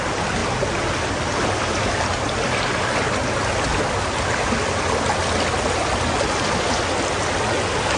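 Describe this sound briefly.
Shallow, clear spring-fed stream babbling steadily as it runs over stones and washes around stepping stones.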